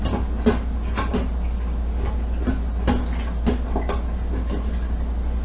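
Wooden spoon scraping and knocking against the bottom of a stainless steel Instant Pot inner pot, deglazing browned bits with chicken broth: irregular light clicks, a few a second.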